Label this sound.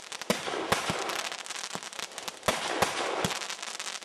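firework cake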